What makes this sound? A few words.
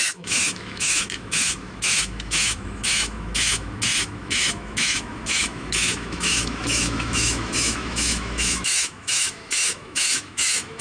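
paint sprayer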